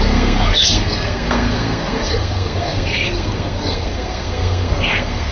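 Pet budgerigars chirping in short, scattered calls, with one sharp, loud chirp about half a second in.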